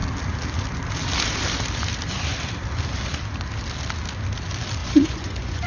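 A hand stroking a cat's fur, soft rustling over a low steady rumble. One brief short tonal sound about five seconds in is the loudest moment.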